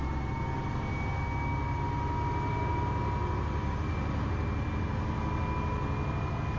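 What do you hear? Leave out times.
Kishu Railway diesel railcar's engine rumbling as the car pulls along under power.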